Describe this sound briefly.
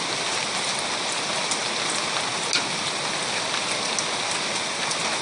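Steady rain falling on a garden: an even hiss of drops.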